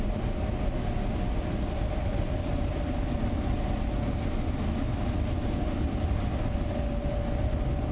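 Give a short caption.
Steady roar of river water pouring over a hydroelectric dam's spillway, with a steady low hum running through it.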